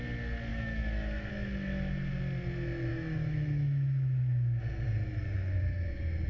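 BMW S1000R's inline-four engine, heard from the rider's seat, with its revs falling steadily for about five seconds, a brief dip, then a lower steady note.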